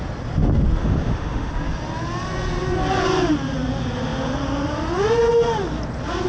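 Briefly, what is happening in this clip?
EMAX Nighthawk Pro 280 quadcopter on DAL 6040 propellers flying overhead, its brushless 2204 motors and props giving a buzzing whine that rises and falls over and over with the throttle.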